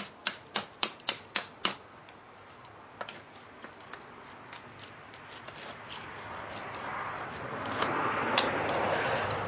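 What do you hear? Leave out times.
Pliers and a screwdriver chipping and prying at a slab of cooled thermite slag on a firebrick mold.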